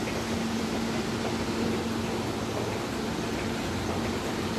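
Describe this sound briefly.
Steady hum and rush of an R160 subway train standing at the platform with its air-conditioning and auxiliary equipment running, with a steady low drone under the noise.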